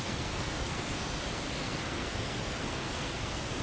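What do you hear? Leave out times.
Steady roar of a large waterfall in flood: the Orange river's muddy torrent pouring over Augrabies Falls and churning in the gorge below. The loud, even rush does not let up.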